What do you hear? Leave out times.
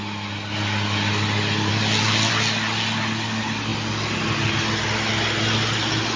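Wind rushing over the microphone of a road bike riding at speed.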